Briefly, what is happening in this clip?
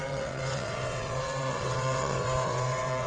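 Radio-controlled model airplane flying past: a steady motor-and-propeller drone whose pitch slowly rises and falls as it passes and the throttle changes.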